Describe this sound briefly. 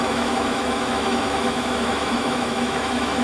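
Warco metal lathe running steadily, its motor and gearing giving an even hum with a few held tones, while the tool takes a very light finishing cut to blend two turned surfaces.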